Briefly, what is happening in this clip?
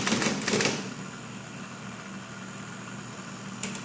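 1940s IBM Electromatic electric typewriter being typed on: irregular power-driven keystrokes over the steady hum of its running motor.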